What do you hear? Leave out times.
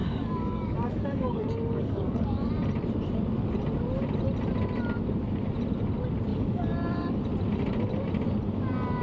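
Steady engine and road noise inside a moving bus, with voices talking at intervals over it.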